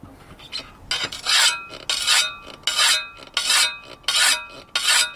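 A sharpening stone scraping along the edge of a steel spade blade in quick, even strokes, about one and a half a second, starting about a second in. Each stroke is a short rasp with a faint metallic ring from the blade.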